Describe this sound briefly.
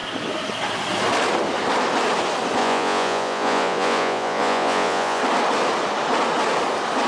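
JR East E353 series electric limited express passing through a station at speed: loud, steady running noise of steel wheels on the rails.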